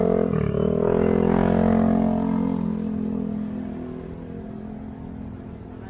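Yamaha NMAX scooter, its engine built up to 180cc, running and pulling away. Its pitch dips briefly about half a second in, then holds steady while the sound fades over the last few seconds as it rides off.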